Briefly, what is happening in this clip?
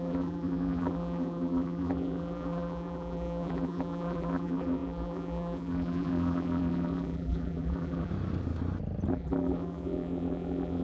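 Yamaha Warrior 350's single-cylinder four-stroke engine, fitted with an FCR39 carburettor and a custom exhaust, revving up and down under a riding throttle.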